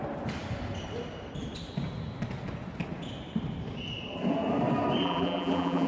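Floorball play on an indoor court: sneakers squeaking on the floor, and sharp clacks of sticks and the plastic ball, echoing in the hall. About four and a half seconds in, a louder, steadier din of movement and players' voices rises.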